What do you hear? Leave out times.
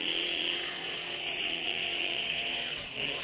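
Wooden-cased grass chopper running steadily as grass is fed through it, its spinning blades hissing.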